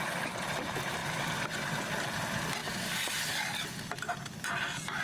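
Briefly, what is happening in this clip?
Portable gas-canister stove burning under a steel frying pan of simmering pasta.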